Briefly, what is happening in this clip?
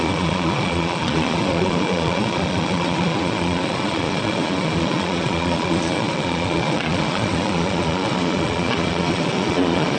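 A loud, steady rushing roar that holds even throughout, with faint steady hums in it, like a running machine or burner.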